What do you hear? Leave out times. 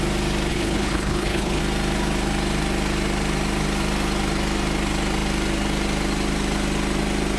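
Gas engine of a portable bandsaw mill running at low speed.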